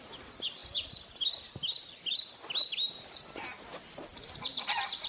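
Bird chirping: a run of short, falling whistled calls about twice a second, then a quick trill of rapid notes. A knock or thump comes near the end.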